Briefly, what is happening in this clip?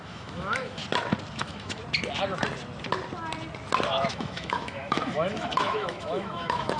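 Pickleball paddles hitting the plastic ball.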